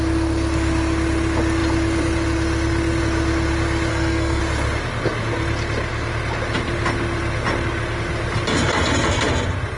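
JCB telehandler's diesel engine running with a steady whine as its boom lifts a bucket of manure. About eight and a half seconds in, a loud rough rush and clatter as the bucketful of manure is tipped into the spreader, and a reversing beeper starts near the end.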